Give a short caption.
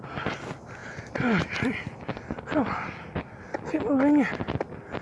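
A man breathing hard.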